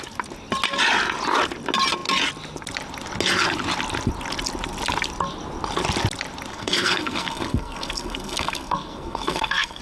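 A perforated metal ladle stirring thick, wet camel-head curry in a large metal pot: irregular squelching and slopping, with short clicks and scrapes of the ladle against the pot.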